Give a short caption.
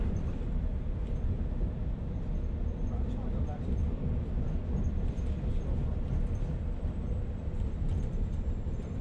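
Cabin noise aboard a 2013 New Flyer XDE40 diesel-electric hybrid city bus (Cummins ISB6.7 diesel, BAE Systems HybriDrive) under way: a loud, steady low rumble of drivetrain and road noise, with a thin steady whine over it for much of the time.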